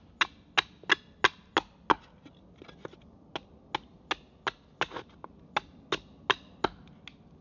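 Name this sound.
wood splitting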